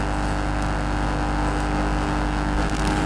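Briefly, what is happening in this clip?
Steady electrical hum and hiss of room tone, with a few faint clicks.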